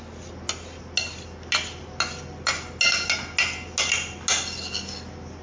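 A metal spoon clinking and scraping against the rim of a stainless steel saucepan as béchamel sauce is pushed out of it: about a dozen quick, bright clinks, irregular in pace, starting about half a second in and stopping before the end.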